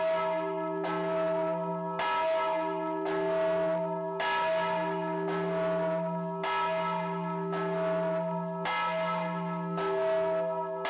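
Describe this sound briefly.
A single swinging church bell, cast in 1926, being rung. Quiet knocks and clacks come first.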